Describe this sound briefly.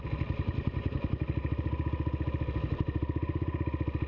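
Kawasaki KLR dual-sport motorcycle's single-cylinder engine running steadily under way on a rough dirt road, heard close from the bike itself, with a few sharp clatters over bumps.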